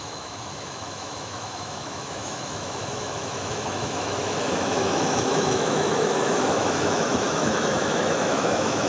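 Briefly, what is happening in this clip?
Trenitalia ETR 170 (Stadler FLIRT) electric multiple unit running past on the rails.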